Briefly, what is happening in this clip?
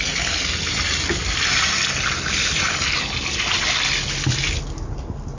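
Water mixed with fertilizer poured from a plastic bucket onto the soil and leaf litter at the base of a jabuticaba tree.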